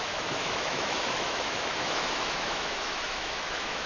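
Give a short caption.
Ocean surf from a background sound track: a steady rush of waves that swells and eases slowly.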